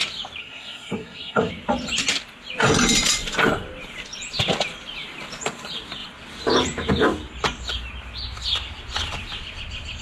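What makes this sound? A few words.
tractor brake parts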